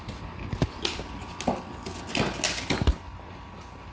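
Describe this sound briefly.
A chihuahua biting and tearing at a cardboard box: irregular crunches, rips and knocks of cardboard.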